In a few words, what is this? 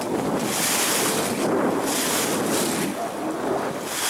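wind and sea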